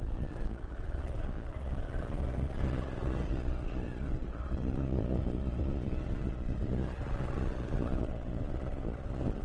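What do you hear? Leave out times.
Motorcycle engine running steadily as the bike rides slowly along a rough dirt road.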